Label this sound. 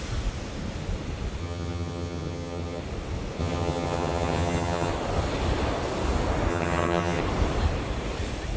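ocean waves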